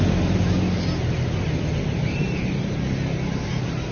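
A motor engine running steadily with an unchanging low drone, over the wash of surf.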